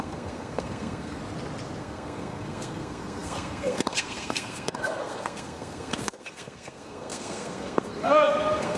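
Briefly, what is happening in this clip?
Tennis stadium ambience: a steady crowd murmur with a few sharp ball bounces and racquet hits on a tennis ball.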